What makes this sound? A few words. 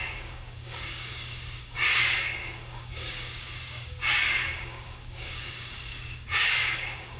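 breathing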